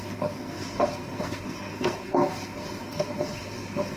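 Wooden rolling pin rolling out dough on a steel plate, with a few soft knocks of the pin and plate; the loudest come as a pair a little after two seconds in.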